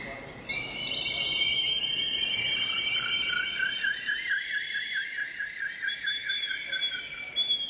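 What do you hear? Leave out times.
Birds calling and singing together: overlapping chirps, arching whistles and rapid trills.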